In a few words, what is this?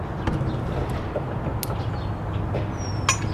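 bird, door lock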